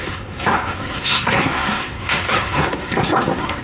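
Pages of a paperback book being flipped and its paper fold-out map opened out: a string of short paper rustles and crinkles.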